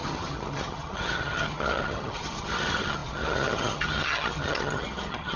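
Close rustling of clothing and gear with breathing, in short bursts, the loudest about three and a half seconds in.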